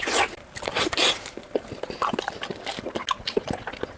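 Close-miked eating sounds: wet chewing and lip smacking, with many short irregular clicks and a few longer sucking smears.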